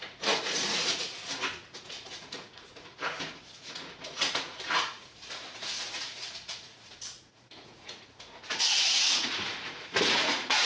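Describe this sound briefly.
Masking paper and tape being handled: irregular rustling and crinkling of paper.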